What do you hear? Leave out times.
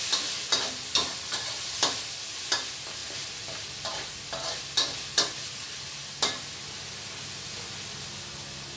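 Minced meat and chili–shrimp paste frying in a steel wok with a steady sizzle.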